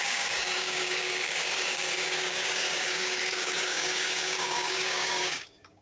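An electric toothbrush buzzing steadily in the mouth while brushing teeth with braces: a constant motor hum under the scrubbing hiss of the bristles. It switches off abruptly about five seconds in, and a few short sounds follow.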